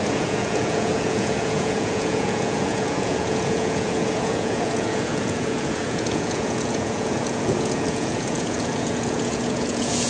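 Steady running hum of an Indian Railways luggage, brake and generator car as the train rolls slowly past, mixed with the hiss of heavy rain. A second low steady tone joins near the end.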